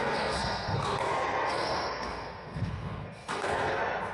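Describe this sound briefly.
Squash rally.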